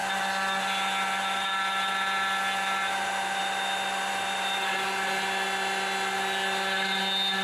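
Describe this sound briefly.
Electric router on a manual copying machine running steadily with a small engraving bit cutting a groove into a wooden board.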